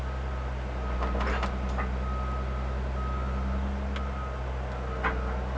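Caterpillar 365 excavator's diesel engine running steadily, heard from inside the cab, with a warning alarm beeping in a steady on-off rhythm while the upper structure is swung to check the swing for slack. A few short clicks and knocks sound in between.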